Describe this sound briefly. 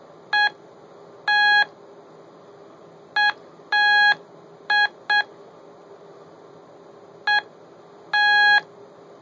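Transistor code practice oscillator on a breadboard, beeping through its small speaker as a push-button switch is keyed: a buzzy tone of one fixed pitch in short dots and longer dashes. It is a call sign sent in Morse code, slowly and unevenly by a beginner.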